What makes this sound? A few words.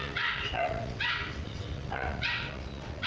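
puppy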